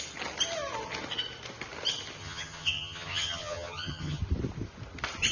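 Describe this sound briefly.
Foil snack bags crinkling and rustling as they are handled and opened, over and over, with young macaques giving short high squeaks and chirps.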